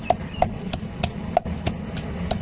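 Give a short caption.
Wooden pestle pounding garlic cloves in a wooden mortar.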